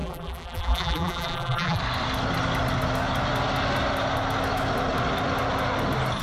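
Vehicle engines working hard under load as a semi truck tows a stuck pickup out of deep snow on a strap. The sound swells about a second in, and a steady whine runs through the middle.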